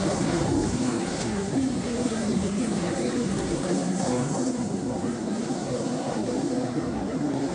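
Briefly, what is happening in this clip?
A pack of winged sprint cars racing on a dirt track, their V8 engines running loud and continuous, the pitch rising and falling as they power around the turns.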